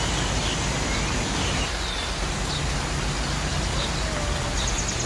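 Steady outdoor background noise with a few faint, short bird chirps, and a quick high trill near the end.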